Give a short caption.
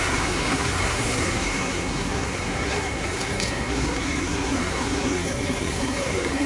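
Low, steady rumble of a car driving, heard from inside the cabin.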